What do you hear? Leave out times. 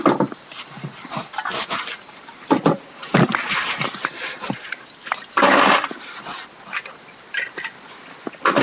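Irregular knocks, clatters and rustles of things being handled close to the microphone.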